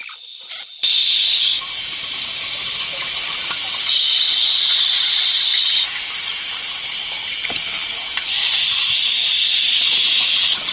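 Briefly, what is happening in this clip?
Scuba diver breathing through a regulator underwater.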